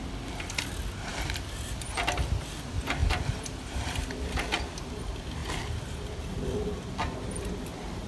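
Mountain bike's rear hub and drivetrain giving short, irregular clicks and ticks as the rider rocks the pedals back and forth to hold a track stand, over a low wind rumble on the microphone.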